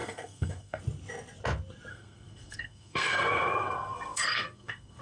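Light clicks and taps of small tools and parts being handled on a workbench, then a sudden rush of noise about two and a half seconds in that fades over about a second, ending in a sharp click.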